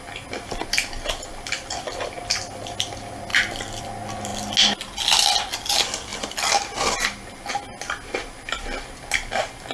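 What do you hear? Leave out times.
Close-miked chewing of a person eating chicken wings and breaded onion rings: faint, irregular crunches and mouth clicks, with a few sharper crunches.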